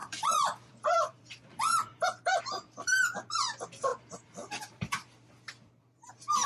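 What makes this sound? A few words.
puppy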